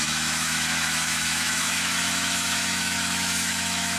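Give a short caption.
Two-seat paramotor trike's engine and propeller running up to takeoff power.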